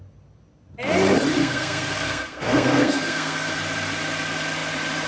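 Electric countertop blender switched on about half a second in, its motor running at full speed as it blends a liquid durian and coconut-milk mixture. It drops out for a moment a little under two and a half seconds in, then runs again steadily with a faint whine.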